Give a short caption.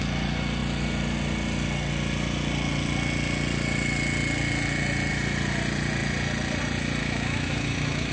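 A small engine running steadily with a low hum, with people's voices over it.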